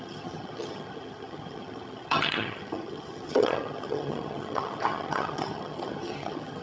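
A pool shot. The cue strikes the cue ball with a quick cluster of sharp clicks about two seconds in. A louder single ball-on-ball click follows about a second later, then several lighter clicks as the balls roll and strike again.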